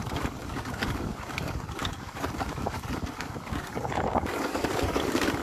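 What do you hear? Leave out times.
Wind buffeting the microphone: a steady low rumble that swells and eases unevenly.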